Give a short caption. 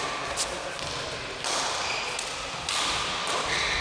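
Badminton rackets striking a shuttlecock during a rally.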